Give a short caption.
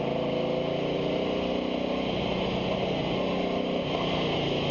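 International Harvester Scout II engine driven hard, heard from low at the front of the truck over a steady rush of wind and tyre noise.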